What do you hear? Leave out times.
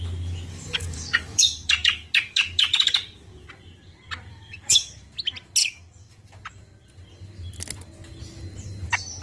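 Caged kacial songbird singing in bursts of varied chirps and quick chattering runs of notes, with short pauses between phrases.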